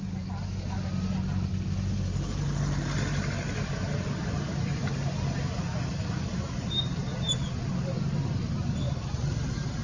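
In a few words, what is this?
monkey, engine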